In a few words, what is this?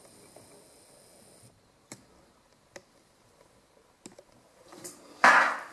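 clicks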